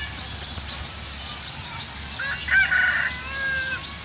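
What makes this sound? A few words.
rooster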